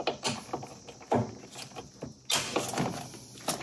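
A hand tool working a hex-head bolt on a car steering column: scattered small metal clicks and clinks, with a knock about a second in and a sharper clatter about two and a half seconds in.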